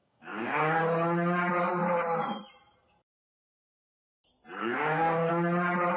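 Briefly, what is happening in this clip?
Bovine lowing.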